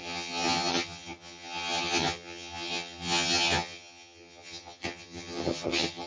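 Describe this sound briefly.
Cardboard shipping box being torn open by hand: repeated ripping of cardboard and crinkling of packaging in irregular bursts, with a few sharp knocks.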